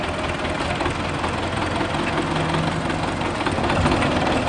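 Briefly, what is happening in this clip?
Wheeled tractor's engine running steadily while its front loader works, spreading earth from the bucket.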